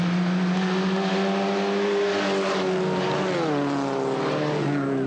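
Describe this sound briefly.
Several rallycross cars racing past at full throttle, engines revving hard and climbing slowly in pitch.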